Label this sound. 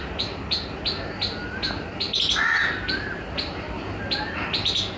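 crow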